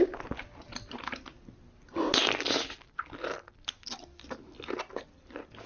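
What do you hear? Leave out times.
Close-miked eating of cooked lobster meat: biting and chewing.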